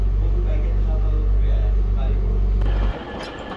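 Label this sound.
lathe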